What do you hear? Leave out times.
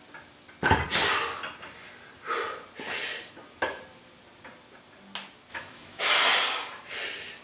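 A man breathing hard through a set of front squats under a plate-loaded yoke bar, sharp hissy breaths coming in pairs.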